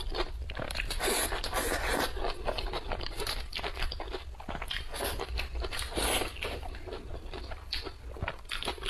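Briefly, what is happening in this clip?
A person chewing and biting braised potato and pig trotter close to a clip-on microphone: wet mouth smacks and many short, sharp, irregular clicks.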